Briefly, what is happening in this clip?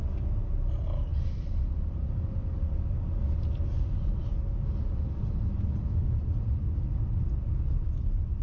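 Steady low rumble of road noise inside a car cabin as the car drives over an unpaved dirt road, with a few faint brief knocks from the bumps.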